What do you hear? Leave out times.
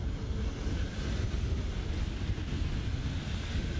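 Wind buffeting the microphone over a steady low rumble from the boat and the choppy sea.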